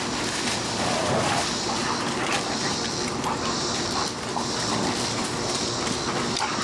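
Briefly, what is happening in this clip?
Puppies play-fighting.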